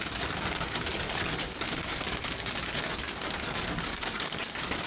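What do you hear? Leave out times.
Marble-sized hail pelting dry fallen leaves and the ground: a dense, steady clatter of countless small ticks.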